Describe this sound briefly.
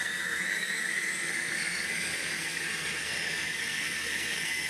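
Cessna Grand Caravan's single turboprop engine starting up.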